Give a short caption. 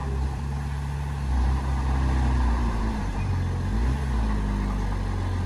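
Heavy diesel earthmoving engine running under working load.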